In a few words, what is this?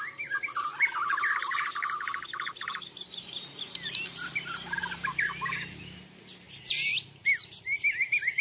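shama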